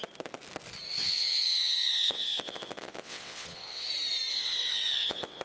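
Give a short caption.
Fireworks firing in a rapid volley: sharp bangs and crackles.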